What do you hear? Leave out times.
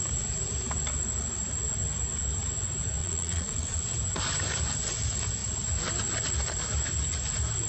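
Outdoor ambience: a steady high-pitched insect drone over a low rumble, with faint scattered rustles and clicks from the leaf litter.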